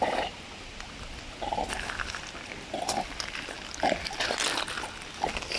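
A dog swimming with a retrieved object held in its mouth, breathing hard through its nose in short, faint puffs, about half a dozen of them at irregular intervals.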